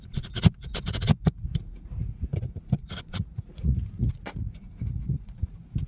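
Irregular clicks, taps and light knocks of small screws and a cordless drill being handled, with no motor running.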